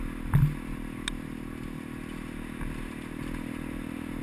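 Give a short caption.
Gio X33 140 cc pit bike's single-cylinder four-stroke engine running at steady riding revs.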